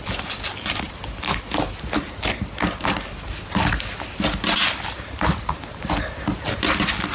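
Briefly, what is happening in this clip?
Pink slime being stretched, squeezed and folded by hand, giving irregular wet clicks, pops and crackles.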